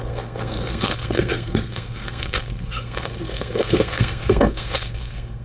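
Clear plastic shrink wrap crinkling and tearing as it is pulled off a trading-card box: a run of irregular crackles, with one sharper snap about four and a half seconds in.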